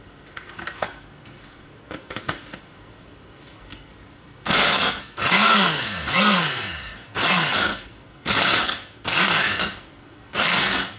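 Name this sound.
blender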